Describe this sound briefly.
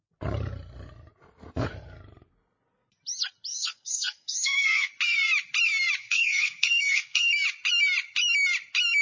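A lion roaring.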